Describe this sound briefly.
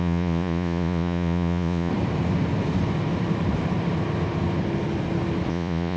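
Interior sound of a 2011 NABI 416.15 transit bus under way: the Cummins ISL9 diesel engine and road noise make a steady drone, its engine note rising and falling gently as the bus changes speed.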